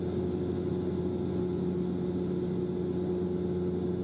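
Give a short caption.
Steady drone of a Bombardier Dash-8 Q400's twin turboprops and propellers heard inside the cabin during the climb after take-off, a constant low hum held at several fixed pitches over a rushing noise.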